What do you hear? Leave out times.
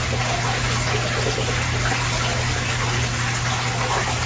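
Aquarium filter running: a steady rush and trickle of water, with a steady low hum underneath.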